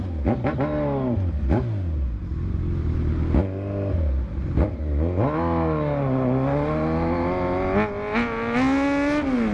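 Kawasaki Z1000's inline-four engine pulling away from idle: a few short throttle blips that rise and fall as it moves through slow traffic, then a longer pull climbing for about four seconds, a sudden drop in pitch at a gear change, and a steady cruise.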